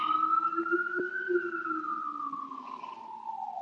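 Emergency vehicle siren wailing, fainter than the voice: one slow tone rising for about a second and a half, then falling away.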